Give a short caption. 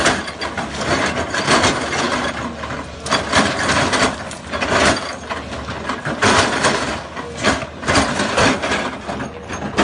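Volvo EC210 LC crawler excavator working: its diesel engine runs under load while the bucket scrapes and breaks rock, with repeated knocks and clatter of stones.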